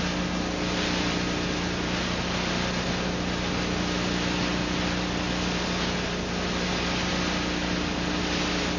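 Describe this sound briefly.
Steady hiss with a low electrical hum from videotape playback of a film with no soundtrack.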